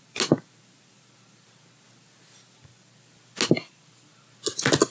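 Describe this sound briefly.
Clicks from a computer being used.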